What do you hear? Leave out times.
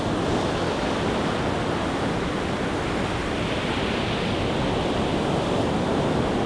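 Heavy storm surf breaking continuously in several lines at once, a dense, steady wash of noise in which no single crash stands out.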